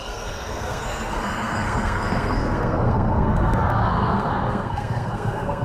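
A car passing on the street, its broad tyre and engine noise swelling to a peak about halfway through and then fading.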